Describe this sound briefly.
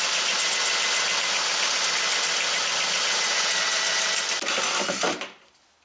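Cordless drill spinning a hole saw through the plastic wall of a fuel tank.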